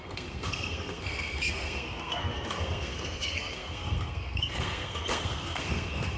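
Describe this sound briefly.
Badminton doubles play in a sports hall: many sharp racket strikes on the shuttlecock, with short high squeaks of court shoes on the floor.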